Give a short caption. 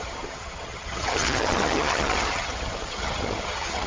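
Sea waves breaking on a shore.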